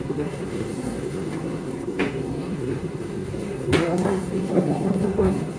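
Chalk on a blackboard while words are written: a sharp tap about two seconds in, another about three and a half seconds in, then a stretch of scratching strokes. A low steady room hum runs underneath.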